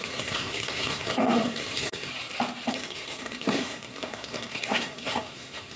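Wooden spatula scraping and knocking against a nonstick kadai at an irregular pace as scrambled egg pieces are stirred and broken up, over a light sizzle of the eggs frying in oil.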